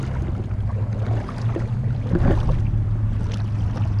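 Wading footsteps splashing through shallow creek water over rocks: a few steps about a second apart, the loudest about halfway through, over a steady low rumble.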